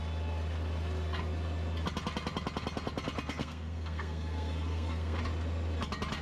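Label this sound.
hydraulic breaker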